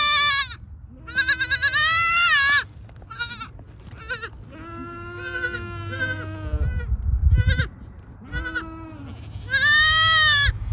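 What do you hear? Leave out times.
Baby goat kid bleating over and over, calling for its mother.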